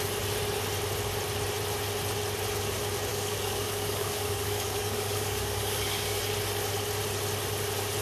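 Steady electrical hum with a thin higher tone over a light fan-like hiss from an induction hob running under a pan of simmering curry sauce.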